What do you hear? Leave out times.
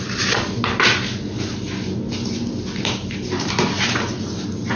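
A sheet of construction paper being handled and creased on a tabletop: scattered short rustles and taps.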